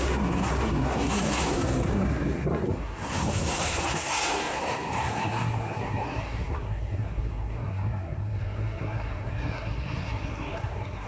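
Motorboat engine running with a steady drone that drops away about two seconds in, leaving water splashing against the hull and wind buffeting the microphone as the boat slows.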